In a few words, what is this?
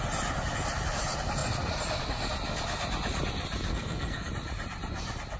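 engine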